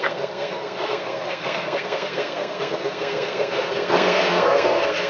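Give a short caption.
DeltaWing prototype race car's engine running just after start-up, revving.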